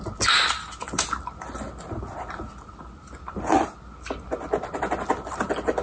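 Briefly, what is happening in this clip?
Close-miked scratching of a plastic rat-tail comb working through the hair and along the parting of a mannequin's wig, with wet gum chewing.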